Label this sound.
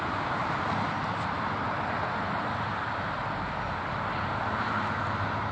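ambient noise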